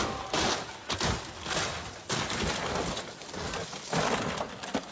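Hyundai rally car rolling over on a gravel stage: a run of loud crashing impacts, each with a spray of gravel and dirt, several hard hits over a few seconds.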